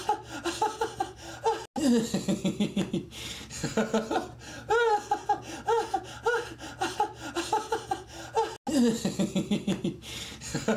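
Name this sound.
laughter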